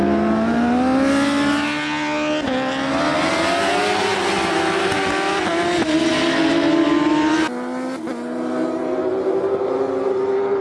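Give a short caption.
Several racing superbike engines accelerating hard. Their pitch climbs again and again and drops back at each upshift as the bikes go past. The sound jumps abruptly a few times.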